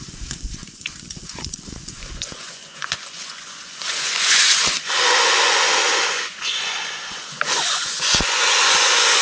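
Long breaths blown by mouth into the valve of an inflatable sleeping pad, about four in a row, each a steady hiss of a second or two, as the pad is inflated.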